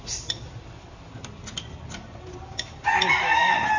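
A rooster crows once, loudly, about three seconds in, a single call of a little over a second that drops slightly in pitch at its end. Before it, a few faint clicks.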